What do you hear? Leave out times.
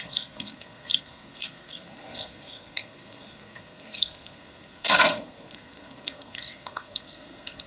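Knife blade slicing along a whole raw fish's back and backbone on a granite cutting board: faint, irregular crisp scraping and clicking strokes.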